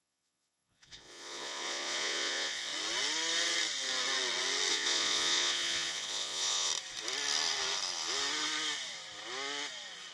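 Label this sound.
dirt bike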